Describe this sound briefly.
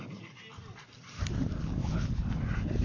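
German shepherd panting close by.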